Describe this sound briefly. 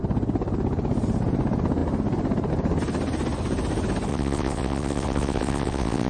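Kamov Ka-52 attack helicopters' coaxial rotors and turbine engines running close by at takeoff and hover, a loud steady noise.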